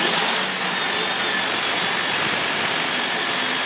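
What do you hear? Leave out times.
Table saw running and ripping a wooden board into thin strips along the fence; its high whine dips in pitch each time the blade takes the cut.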